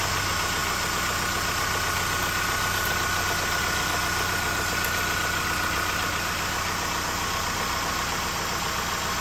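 2004 Hyundai NF Sonata's Theta four-cylinder engine idling steadily with the hood open, a steady high whine running along with it.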